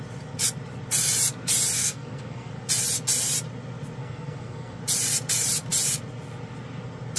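KBS Diamond Clear gloss aerosol spray can being sprayed in about eight short hissing bursts, mostly in pairs, over the steady low hum of the spray booth's fan.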